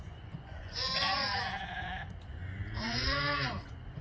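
Goats bleating: a call about a second in, then a shorter one about three seconds in.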